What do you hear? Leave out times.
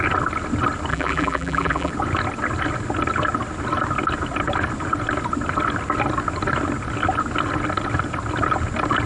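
Paddled boat on open water: water splashing and dripping around the paddle and hull in many small, irregular splashes.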